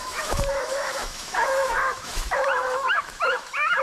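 Hunting dog baying: two drawn-out bays, then a quick run of short barks in the second half. This is the bay of a dog holding a wild boar at bay.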